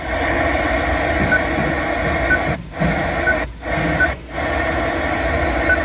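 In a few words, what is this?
car radio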